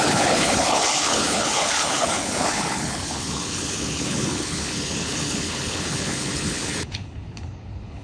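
A jet of water from a hose spray gun hissing as it hits a car wheel and tyre to rinse off cleaner. The spray cuts off suddenly about six and a half seconds in, leaving a much quieter background with a few light clicks.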